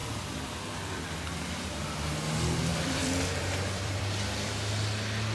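A car driving past on a snowy road: a low engine hum with tyre hiss that grows louder about halfway through.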